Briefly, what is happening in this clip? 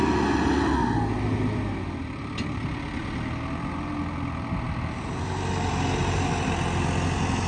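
New Holland TD5.90 tractor's diesel engine running under load as it tows a heavy trolley full of wheat past, with a steady low hum.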